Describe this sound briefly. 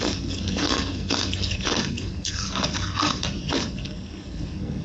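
Ice chunks being bitten and chewed close to the microphone, a string of sharp crunches.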